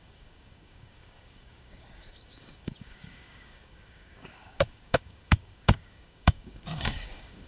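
Kizlyar Kondor-3 knife being batoned through a zander's bones: five sharp knocks a little past halfway, each under half a second apart, then a brief scraping sound.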